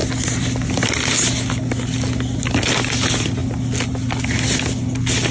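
Fabric rustling and soft handling knocks as a baby's clothes are pulled and rearranged by hand, a little louder about one to one and a half seconds in, over a steady low hum.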